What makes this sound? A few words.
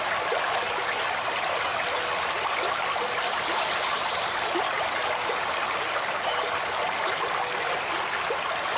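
water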